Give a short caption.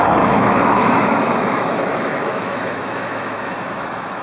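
A car passing by.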